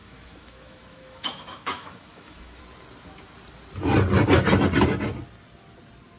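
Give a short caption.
Spinach sizzling quietly in a cast iron skillet on medium heat.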